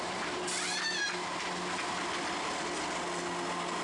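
Freight train's lead diesel locomotives passing close by, their engines running with a steady drone over the rolling rumble of wheels on rail. A short high-pitched wavering call sounds about a second in.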